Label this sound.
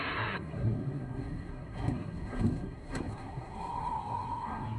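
running water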